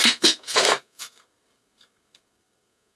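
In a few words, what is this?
dart blaster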